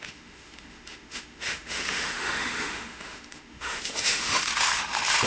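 Knife cutting through a sheet of crisp baked fathead cracker on parchment paper: faint ticks at first, then scraping and paper rustling that grows louder in the second half as the sheet is shifted, with two dull knocks near the end.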